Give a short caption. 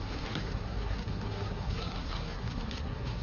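Stiff PVC coat crinkling and rustling as the wearer moves.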